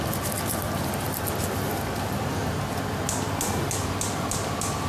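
A run of light, evenly spaced clicks, about three a second, starting a little past halfway, after a few fainter scattered ticks, over a low steady hum.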